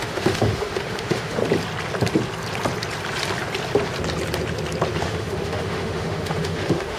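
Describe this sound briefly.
Kayak paddling close by: paddle blades dipping and splashing, with water dripping and lapping against the hull in many small clicks and splashes.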